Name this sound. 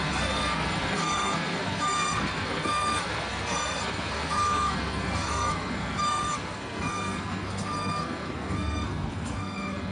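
reversing alarm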